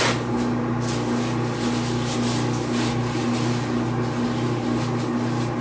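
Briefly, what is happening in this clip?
Microwave oven running with a steady hum while it heats a bowl of chocolate to re-melt it.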